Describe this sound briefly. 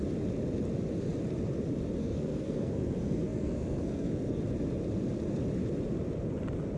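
River rapids rushing steadily, heard as a dense low rumble with little hiss.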